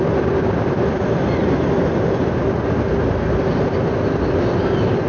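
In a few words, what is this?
drone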